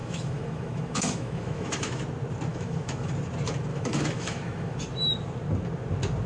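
Pen drawing on a sheet of paper: scattered short scratches and taps, the loudest about a second in, over a steady low hum.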